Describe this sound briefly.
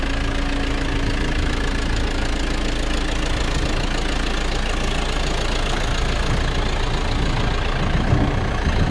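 A 2005 New Holland backhoe loader's diesel engine starts and runs.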